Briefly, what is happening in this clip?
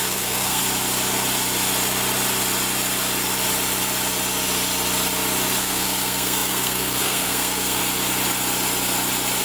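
Small gasoline engine of a homemade band sawmill running steadily at speed, driving the band blade.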